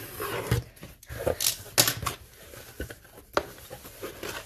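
Cardboard shipping box being opened by hand: a scratchy tearing at the start, then several sharp taps and clicks of cardboard flaps and paper being handled, the loudest about two seconds in.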